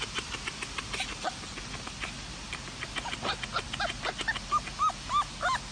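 Light clicking in the first half, then a puppy giving a quick series of short, high yips that rise and fall in pitch, about three a second, starting past halfway.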